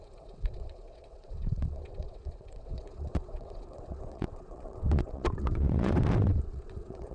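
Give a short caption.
Underwater sound from a snorkeler's camera.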